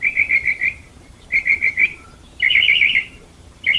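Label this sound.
bird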